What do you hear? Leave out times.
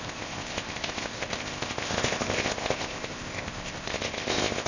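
Rain falling on the Nurgaz Campout Neptün 3 tent's outer fly, heard from inside the tent.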